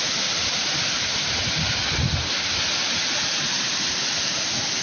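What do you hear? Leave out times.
Glacial lake outburst floodwater rushing steadily, with low wind buffets on the microphone.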